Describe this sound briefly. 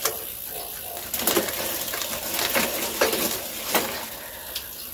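Bicycle chain and rear hub turned by hand with the rear wheel lifted.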